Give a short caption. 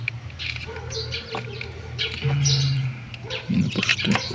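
Birds chirping in the background, with small clicks and scrapes of a plastic blade-fuse holder being worked open with a screwdriver, over a low steady hum.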